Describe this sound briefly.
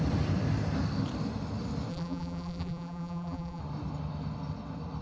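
Freight train's trailer-laden intermodal flatcars rolling past on the rails; the steady wheel-on-rail noise fades as the last cars pull away.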